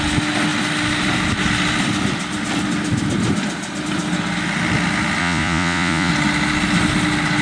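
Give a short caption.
Ford tractor engine running steadily as it drives a John Deere small square baler through barley straw.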